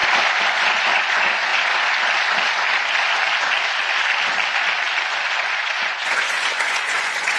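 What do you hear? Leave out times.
A large seated audience applauding, a steady dense sound of many hands clapping.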